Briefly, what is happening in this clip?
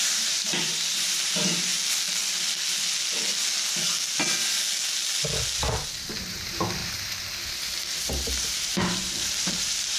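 Sliced onions sizzling steadily in a hot pan.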